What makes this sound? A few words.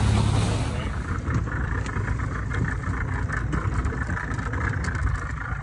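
outboard motor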